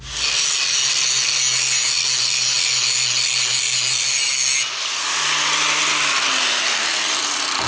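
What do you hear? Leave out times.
Electric angle grinder grinding a 5160 steel knife blank clamped in a vise.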